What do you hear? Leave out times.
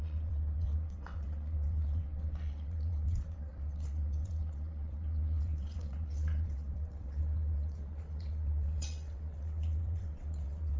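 Plates and cutlery clinking and clattering on a tiled floor as baby macaques eat and are fed from plates.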